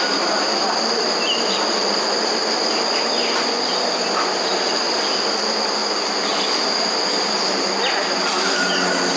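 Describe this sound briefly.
Steady, high-pitched insect chorus, an unbroken shrill drone held throughout over a faint even background hiss.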